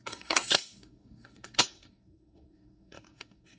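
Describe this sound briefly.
Metal-and-plastic clicking and clatter as a brass-coloured shell is slid into a pistol-grip airsoft grenade launcher and locked in.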